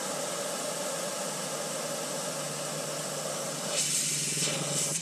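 Air hissing out of a tire valve through a brass quick-deflator fitting, airing the tire down from about 22 psi toward 20 psi. The hiss is steady, turns louder and brighter about four seconds in, then cuts off near the end.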